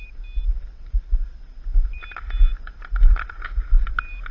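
Wind buffeting an outdoor action-camera microphone as a low, uneven rumble, with short high beeps and light clicks scattered through it.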